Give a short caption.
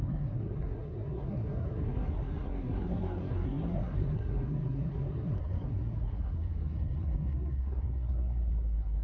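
Subaru Legacy GT-B's twin-turbo flat-four and road noise heard from inside the cabin while driving: a steady low rumble.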